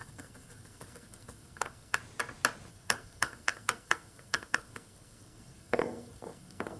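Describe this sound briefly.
Light, sharp clicks and taps of small craft items being handled and set down on a work surface.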